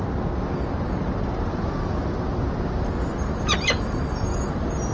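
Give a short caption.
Peregrine falcons at the nest during a feeding.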